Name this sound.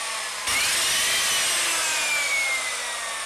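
mitre saw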